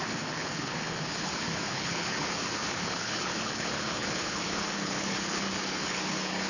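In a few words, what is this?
background noise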